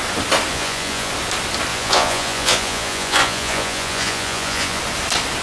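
Light, irregular clicks and taps of small, thin laser-cut wooden pieces being handled and set down on a table, about eight in all, with a quick cluster near the end.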